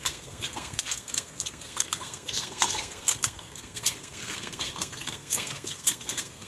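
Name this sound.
crab shells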